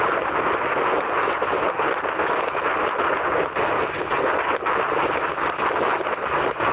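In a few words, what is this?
wind and surf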